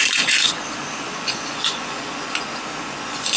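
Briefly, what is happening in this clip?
Small wire offcuts rattling and clicking inside a clear plastic box as it is handled and picked through.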